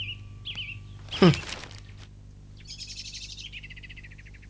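Birds calling in the open: a short warbling chirp repeated about every half second, then about two seconds of rapid trilled notes stepping down in pitch. About one and a half seconds in, a loud sweep slides steeply down in pitch.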